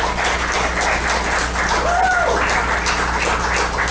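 Scattered clapping from a small audience, with one short rising-and-falling call about two seconds in.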